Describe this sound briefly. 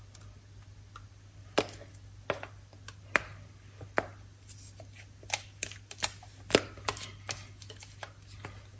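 Kitchen utensil scraping and knocking against a mixing bowl as fruit cake batter is scraped out into the cake tins.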